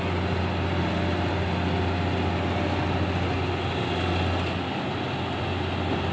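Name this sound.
combine harvester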